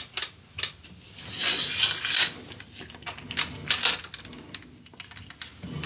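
Scattered clicks and knocks from a microphone boom stand being handled and adjusted. About one and a half seconds in there is a short scraping stretch that ends in one sharp click, the loudest sound, and a few more clicks follow a couple of seconds later.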